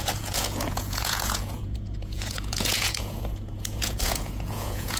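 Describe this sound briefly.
Plastic packaging crinkling and rustling as a plastic mailer bag and small clear plastic bags of beads are handled, in many quick crackles, over a steady low hum.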